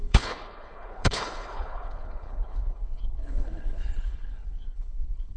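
Two shots from a Llama XV Especial .22 LR pistol, about a second apart, each a sharp crack with a short ringing tail.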